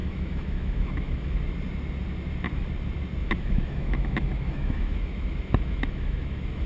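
Boat's Detroit 6-71 two-stroke diesel running steadily under way, a low drone under wind and water noise, with a few sharp clicks in the second half.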